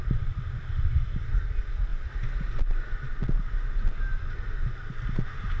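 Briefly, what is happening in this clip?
Inline skate wheels rolling over a paved promenade, with wind buffeting the action camera's microphone: a steady low rumble with scattered knocks and a constant hiss above it.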